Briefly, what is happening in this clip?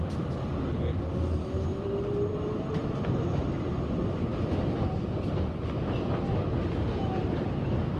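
Kawasaki R110A subway train running on elevated track: a steady rumble and wheel clatter.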